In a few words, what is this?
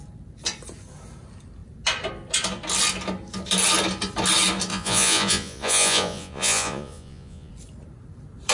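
ratchet wrench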